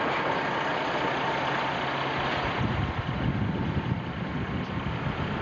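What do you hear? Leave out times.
Heavy low-loader lorry's diesel engine running steadily, with a thin steady high tone heard over it throughout.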